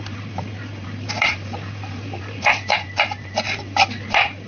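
Kitchen knife slicing tomatoes on a cutting board: irregular knocks of the blade against the board, one near the start of the second second, then a quicker run of taps in the second half, the loudest about four seconds in.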